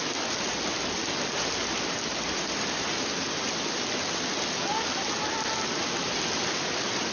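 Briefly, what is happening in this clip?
Steady heavy rain falling.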